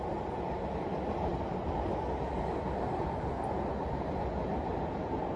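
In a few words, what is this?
train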